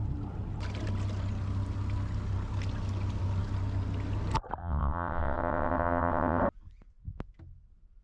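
Boat engine running steadily with water and wind noise for about five seconds, then an abrupt change to a louder, different noise for about two seconds that cuts off suddenly, leaving only faint clicks.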